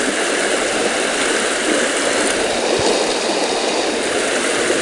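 Steady rush of a shallow creek flowing over a gravel riffle.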